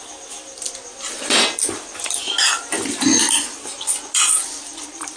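Spoon clicking and scraping against plastic bowls as noodles are eaten: a scattered string of short clicks that starts about one and a half seconds in.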